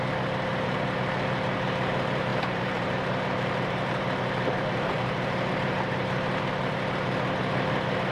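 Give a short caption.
Steady hum of an idling engine.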